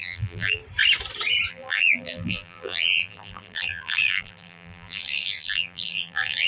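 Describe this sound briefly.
Parrot chicks, cockatiels among them, calling over and over.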